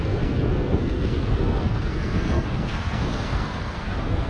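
Small surf breaking and washing up a sandy beach, with wind buffeting the microphone as a steady low rumble.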